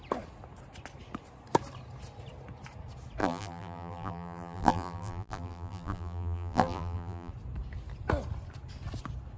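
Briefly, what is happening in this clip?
Tennis ball struck back and forth in a baseline rally.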